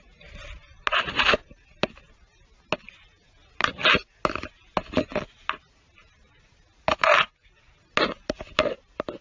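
A metal tool scraping and clicking against the injector bore in the cylinder head of a Toyota 2.0 D-4D diesel, in short irregular strokes, working deposits off around the injector seat.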